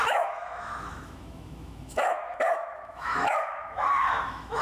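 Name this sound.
dog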